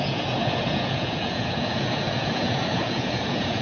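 Sugar mill machinery running, a steady and even mechanical din with no breaks.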